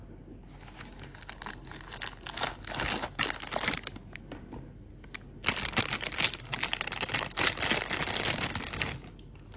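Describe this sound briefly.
Small cardboard toy box being opened by hand.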